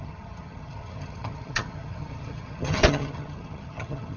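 Steady low engine rumble, with a couple of light clicks and a loud clattering bang about three seconds in, then a smaller knock about a second later.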